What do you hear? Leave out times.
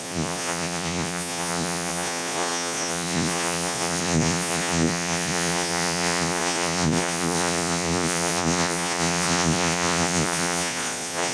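Heavy rain falling steadily on a waterlogged field and foliage, an even hiss throughout.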